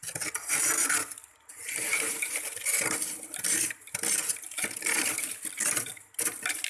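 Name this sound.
ice scraper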